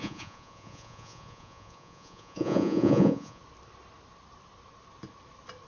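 Thick rye sourdough starter being scraped with a spatula from a bowl into a glass jar. A short, louder scrape lasts just under a second about halfway through, with a few faint taps and clicks around it.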